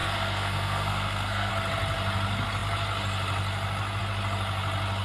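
Kubota tractor's diesel engine running steadily under load as it pulls a furrowing implement through the field, heard as an even, low hum.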